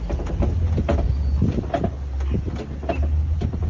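Safari ride truck running with a steady low rumble, with scattered light rattles and knocks from the vehicle body.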